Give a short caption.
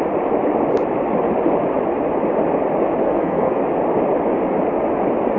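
Shallow river running fast over a stony bed and breaking around a tree trunk: a steady rush of water.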